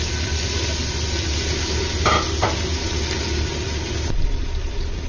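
Chicken pieces and sliced onions sizzling in hot oil in a clay handi, stirred with a spatula, with a few short scrapes of the spatula about two seconds in. The sizzle thins and the stirring noise turns uneven near the end.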